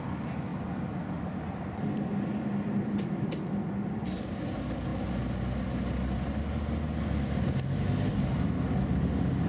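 A car engine idling nearby. Its low rumble deepens and grows somewhat louder about halfway through, with a few light clicks on top.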